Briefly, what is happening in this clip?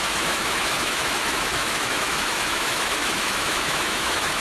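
A shallow forest river flowing steadily over riffles, an even splashing hiss of water that stays the same throughout.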